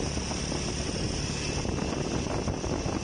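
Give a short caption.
Honda motorcycle engine running steadily at cruising speed, with wind noise on the microphone.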